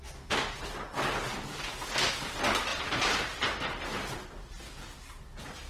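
Brown craft paper rustling and crinkling in a series of short bursts as it is spread and folded down over the edges of a table.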